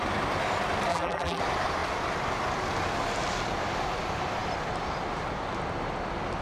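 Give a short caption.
Large diesel bus running close by, a steady engine and road noise.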